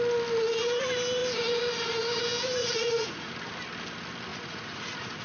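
A steady high-pitched machine whine with overtones, wavering slightly in pitch, that cuts off suddenly about three seconds in. After it stops, a lower steady engine hum from the trucks at the pour remains.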